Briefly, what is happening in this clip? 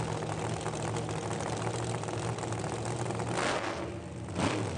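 Funny car V8 engines idling loudly through open headers, with a crackling, lumpy exhaust.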